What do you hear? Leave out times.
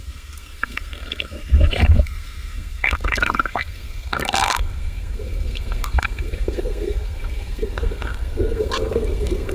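Water noise heard through a camera underwater in a swimming pool: a constant deep rumble as the camera moves through the water.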